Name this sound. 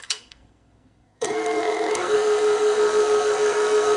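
stand mixer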